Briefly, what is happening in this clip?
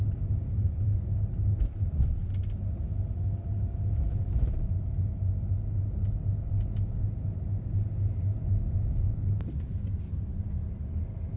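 Steady low rumble of a car driving along the road, engine and tyre noise heard from inside the moving car's cabin.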